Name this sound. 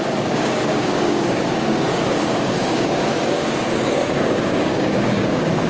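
race cars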